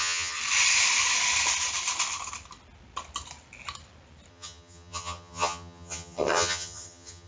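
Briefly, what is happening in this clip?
Small plastic zip bags crinkling and small plastic drill containers clicking as they are handled.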